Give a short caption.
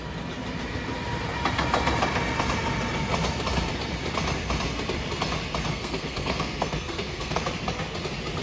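Container freight train passing.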